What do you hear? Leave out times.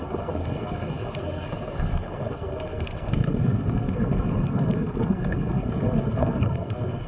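Underwater scuba-diving sound.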